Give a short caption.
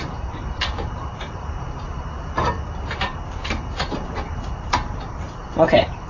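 Irregular light metallic clicks and knocks from a breaker bar, extension and socket being worked on the lower strut-mounting bolt of a Honda Civic front suspension to break it loose.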